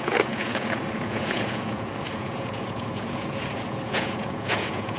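Steady outdoor background noise, with a few short scuffs or knocks: one just after the start and two about four to five seconds in.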